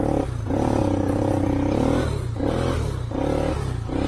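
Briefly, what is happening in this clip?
Off-road motorcycle engine running and revving.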